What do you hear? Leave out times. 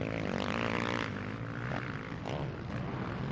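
Motocross bike engines revving hard and easing off again and again as the bikes ride the dirt track, the pitch rising and falling with the throttle.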